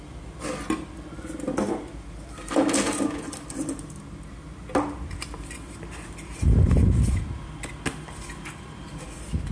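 Handling noise as an old loudspeaker driver is picked up and turned over on a tabletop: scattered light clicks and knocks, with a low thud about seven seconds in as the loudest sound.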